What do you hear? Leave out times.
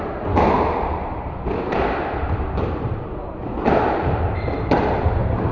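A squash rally.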